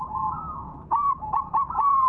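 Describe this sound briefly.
Several zebra doves (perkutut, including Bangkok-bred birds) cooing at once in overlapping phrases of short, quick notes.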